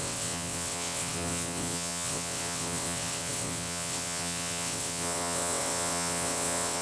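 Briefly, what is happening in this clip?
Aircraft engines running on a carrier flight deck, among them an E-2 Hawkeye's turboprops: a steady high turbine whine over a low propeller hum. The sound changes abruptly a few times, at cuts between shots.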